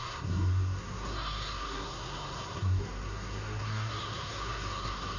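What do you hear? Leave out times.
Electric bench grinder running while an exhaust valve is cleaned on it: a steady low motor hum with two brief louder surges.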